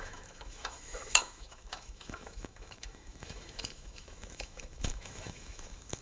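Scattered small clicks, taps and rustles of a plastic wiring-harness connector and its wires being handled and worked into the factory headlight plug, with one sharper click about a second in and a duller knock near the end.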